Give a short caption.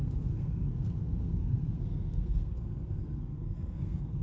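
Steady low rumble of a car's engine and tyres, heard from inside the cabin while cruising along a country road.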